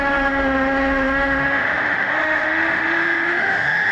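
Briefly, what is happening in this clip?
Racing superbike engine heard onboard the bike at race speed, its pitch falling as it slows for corners and climbing again as it accelerates out, several times over.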